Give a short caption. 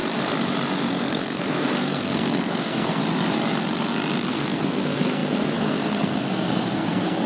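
A pack of racing karts with Briggs & Stratton Animal four-stroke engines running together around a dirt oval, a continuous high engine whine whose pitch wavers up and down as the karts pass through the turns.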